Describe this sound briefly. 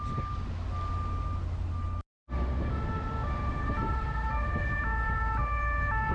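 Wind and engine rumble on the open top deck of a moving sightseeing bus.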